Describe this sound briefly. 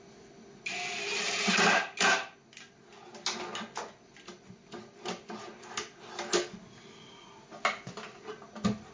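A metal ball-bearing drawer slide and a wooden drawer box being handled.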